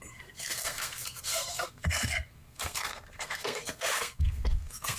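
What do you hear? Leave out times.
A cardboard trading-card box and its foil packs being handled and opened by hand: short bursts of rustling and scraping.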